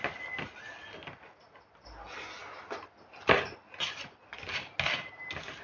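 Close-up chewing and lip-smacking of someone eating rice and pork by hand: irregular wet mouth clicks and smacks, with a quieter pause in the middle.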